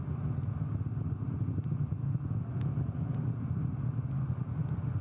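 Soyuz 2.1a rocket heard from the ground as a distant, steady low rumble, with faint clicks now and then.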